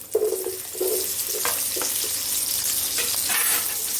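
Chopped onion pieces landing in hot oil in a frying pan and sizzling, with a series of soft knocks in the first couple of seconds as they drop in. The sizzle then runs on while a wooden spatula stirs them, with a louder burst of hiss about three and a half seconds in.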